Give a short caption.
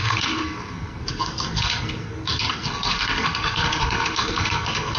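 Typing on a computer keyboard.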